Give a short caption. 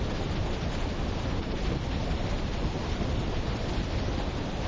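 Jog Falls in monsoon flood, the Sharavathi River plunging over the cliff: a loud, steady, even rush of falling water.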